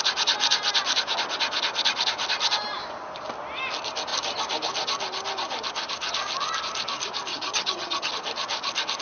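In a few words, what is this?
knife sharpening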